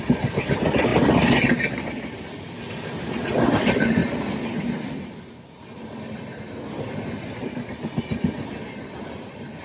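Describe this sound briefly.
LHB passenger coaches of an express train rushing past at speed: a steady rumble and rattle of steel wheels on the rails.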